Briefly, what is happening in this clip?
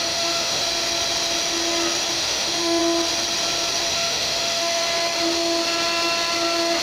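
Mini CNC router spindle running with a steady whine as its tapered carving bit mills a relief into wood, the cutting tone swelling and easing irregularly as the bit moves through the cut.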